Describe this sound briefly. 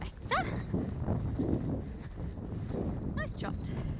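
Pony's hoofbeats and wind buffeting a helmet-mounted camera mic as he moves at speed over a wet grass track.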